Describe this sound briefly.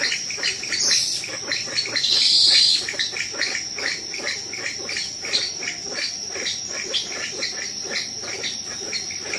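Forest insects keep up a steady high-pitched drone with a fast pulsing chirr.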